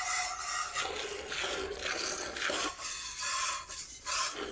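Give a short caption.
Cow being milked by hand, milk squirting into a metal bucket in a rhythm of short squirts.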